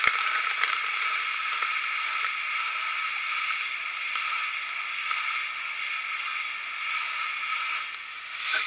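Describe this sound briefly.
Steady hiss of compressed air jetting from the nozzle of a homemade pressure-pot sandblaster.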